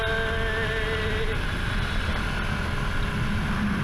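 Motor scooter riding along a city street: a steady low rumble of engine and road noise. A faint held tone fades out about one and a half seconds in.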